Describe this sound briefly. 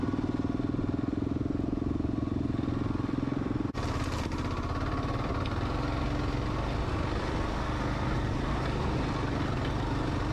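Kawasaki KLR 650 single-cylinder four-stroke engine running steadily under way on a rough trail, heard from on the bike.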